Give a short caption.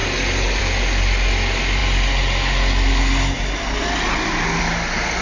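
Diesel multiple unit at a platform.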